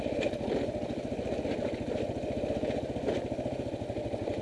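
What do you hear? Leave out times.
Motorcycle engine running at low, steady revs while riding slowly over a rocky dirt trail, with scattered knocks and clatter from the wheels and suspension going over the rocks.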